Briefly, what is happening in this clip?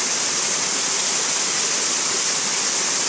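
Rocky mountain stream cascading over boulders: a steady, unbroken rush of water.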